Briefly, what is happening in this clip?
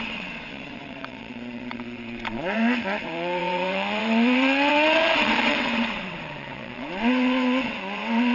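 Stunt motorcycle engine revving, heard close from a camera mounted on the bike.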